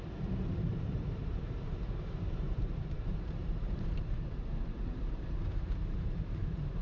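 Steady low rumble inside the cabin of a moving Honda N-BOX Turbo kei car: engine and tyre noise on a snow-covered highway.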